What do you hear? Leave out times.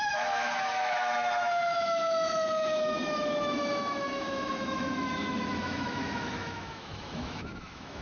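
Emergency vehicle sirens in traffic.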